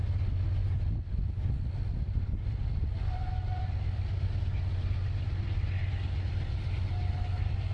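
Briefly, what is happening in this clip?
Loaded coal train's hopper cars rolling past on the track, a steady rumble of wheels on rails.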